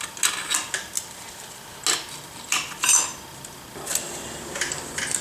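Clutch steel plates and friction discs clinking against each other and the clutch hub as they are slid on one at a time: a handful of irregular light metallic clicks and taps.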